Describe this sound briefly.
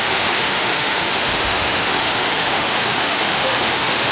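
Loud, steady rush of white water from a rocky mountain stream cascading over boulders below a tall waterfall.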